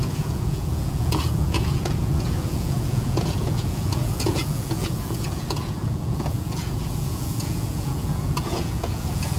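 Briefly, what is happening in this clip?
Metal spatula scraping and clanking against a large wok during stir-frying, with the food sizzling. Irregular sharp scrapes and taps over a steady low rumble.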